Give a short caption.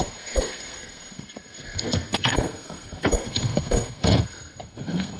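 Irregular knocks and thuds of fishing gear and catch being handled aboard a small inflatable boat.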